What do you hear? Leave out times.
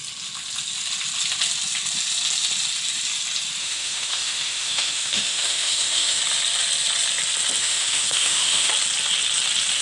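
Dried queenfish (daing na talang-talang) frying in a hot wok.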